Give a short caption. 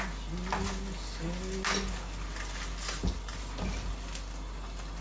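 Irregular clicks, knocks and rattles of a baby jumper's metal tube frame being handled and unwrapped, as cardboard packing is pulled off the tubes.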